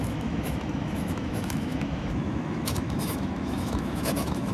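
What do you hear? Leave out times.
Pen writing on a notebook page: faint scratches and ticks of the tip on paper, over a steady low background rumble.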